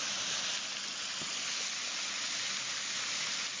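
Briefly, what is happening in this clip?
Fountain jet shooting a wide spray of water into the air, the spray splashing back down onto the river surface in a steady hiss of falling water.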